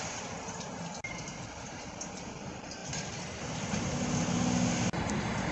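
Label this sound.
ambient noise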